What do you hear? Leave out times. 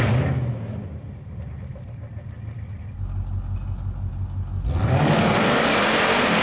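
Supercharged 6.2-litre Hellcat Hemi V8 engines revving hard.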